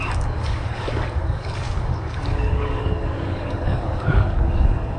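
Wind rumbling on the microphone in an open canoe, a steady low buffeting with a faint hiss of water and air above it.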